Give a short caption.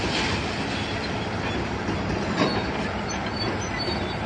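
Demolition machinery working a rubble pile: irregular metal clanks, knocks and scraping from an excavator moving concrete and scrap metal, over a steady engine hum and rumble.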